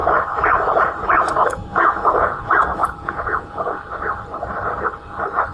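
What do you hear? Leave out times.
Pulsed-wave Doppler audio from a cardiac ultrasound machine sampling mitral valve flow: rhythmic whooshing pulses that beat with the heart, with a faint steady tone beneath.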